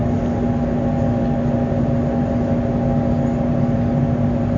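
Steady low hum with a faint even hiss, unchanging throughout: background room noise from a running machine.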